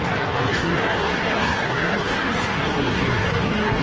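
Steady street traffic noise with a low rumble, with a few short clicks scattered through it.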